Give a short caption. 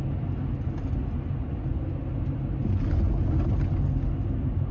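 Steady low rumble of a car driving on a city street, heard from inside the car: tyre and engine noise.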